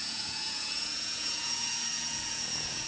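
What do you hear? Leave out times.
Double Horse 9053 toy RC helicopter's electric motor and rotors running in flight: a high-pitched whine that shifts up and down in pitch with the throttle.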